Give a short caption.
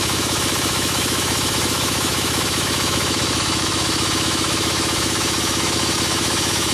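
Large band sawmill running and cutting through pine timber: a steady, loud machine drone with the blade's hiss in the wood, unchanging throughout.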